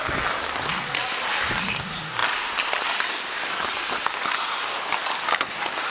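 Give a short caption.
Ice skate blades scraping and carving on the ice, with sharp clicks and clacks of sticks and puck, heard close up from a player's helmet.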